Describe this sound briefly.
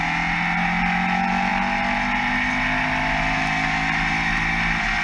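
Formula Vee racing car's air-cooled Volkswagen flat-four engine running hard at racing speed, picked up by a camera mounted on the car. Its note rises and falls in smooth sweeps as the car accelerates, brakes and shifts through the corners, over a steady rushing noise.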